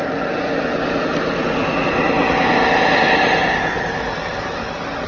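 Model diesel locomotive and its train rolling past on the layout's track: a steady motor hum and wheel rumble that swells as the locomotive passes close, loudest about two and a half seconds in, then eases off as the cars follow.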